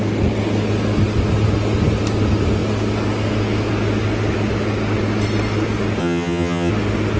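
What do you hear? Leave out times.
MC9080B wooden round-rod making machine running.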